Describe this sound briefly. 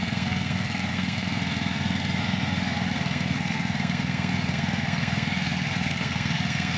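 Riding lawn mower's engine running steadily while it cuts grass.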